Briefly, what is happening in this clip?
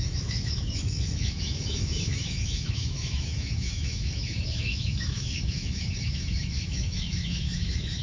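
Outdoor ambience of insects and birds chirping steadily, over a constant low rumble.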